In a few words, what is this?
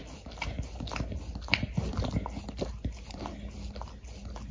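dog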